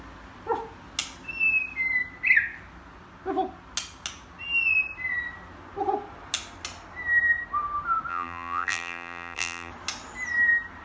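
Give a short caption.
White-rumped shama singing.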